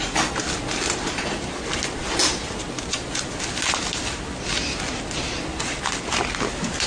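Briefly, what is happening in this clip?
Hook-and-loop wrist straps on leather gloves being pulled open and pressed shut, with the glove's leather and fabric rustling as it is handled: a string of short rips and rustles.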